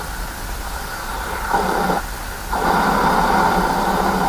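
Yaesu FRG-7 shortwave receiver's loudspeaker giving steady static with no station as the set is tuned. The static drops away twice, once for over a second and once briefly, then comes back. No stations come through on any frequency, a fault the owner wonders may be in the front end.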